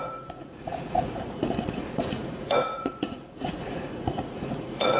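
A spatula knocking against the rim of a blender cup three times, each knock ringing briefly, with softer clicks of scraping in between as thick mushroom pâté is scraped out into a bowl.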